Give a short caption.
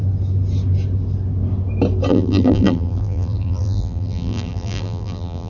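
A glass pot lid with a steel knob being set back onto a stainless steel cooking pot.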